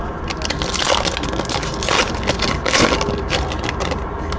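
A 2021 Panini Prizm basketball card pack being torn open by hand, its foil wrapper crinkling and tearing in a string of irregular crackles, the loudest about one, two and three seconds in.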